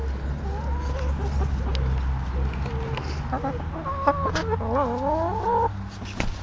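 Several hens clucking and giving drawn-out calls, ending in a wavering call that rises and falls, with a few sharp clicks among them.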